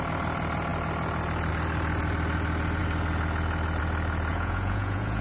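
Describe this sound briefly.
Cummins ISB 5.9-litre inline-six turbo diesel idling, with its pitch shifting slightly a few times.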